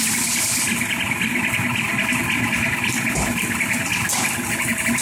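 Rostock MAX delta 3D printer printing: its stepper motors buzz and whine in quickly changing tones as the print head darts about, over the steady hum of its cooling fans. Two short clicks come in the second half.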